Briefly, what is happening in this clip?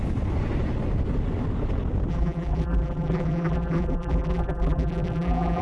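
Wind buffeting the microphone over the steady rumble of a moving passenger train, heard at an open carriage door.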